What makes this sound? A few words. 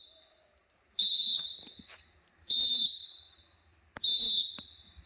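whistle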